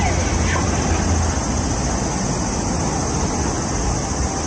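Steady city street noise at a busy crossing: a traffic hum with a constant hiss above it. A brief falling sweep at the very start, the tail end of the sounds just before.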